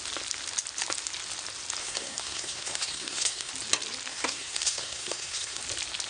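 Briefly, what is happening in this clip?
Pork belly sizzling on a hot steel griddle plate: a steady crackling hiss of frying fat, dotted with many sharp little pops.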